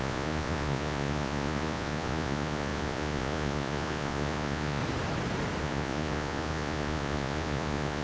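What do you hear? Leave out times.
Steady rush of a mountain stream flowing over rocks.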